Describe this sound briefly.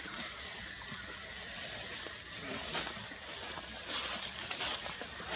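Outdoor forest ambience: a steady high-pitched drone, with faint scattered rustles and soft sounds from the monkeys.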